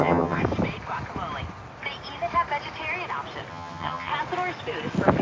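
Wind buffeting the phone's microphone in loud gusts at the start and again near the end, with faint voices of people talking in between.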